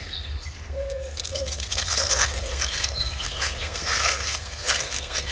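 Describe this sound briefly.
Outdoor garden ambience: small birds chirping and calling throughout.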